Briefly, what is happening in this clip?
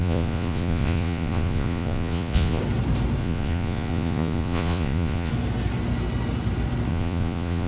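AMF A-2 bowling pinsetter cycling and setting a fresh rack of pins, a steady, quiet mechanical hum with a few sharp clicks.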